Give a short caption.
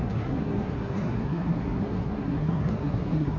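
Montreal Metro rubber-tyred train running, a steady rumble with a low hum, heard from inside a crowded car.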